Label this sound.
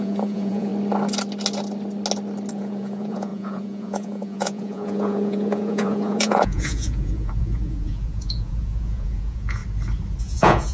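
scope mount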